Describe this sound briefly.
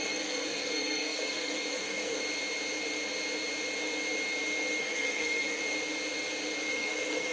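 Electric stand mixer running steadily with its whisk, a constant whir with a high whine, as it whips hollandaise sauce while hot butter is poured in.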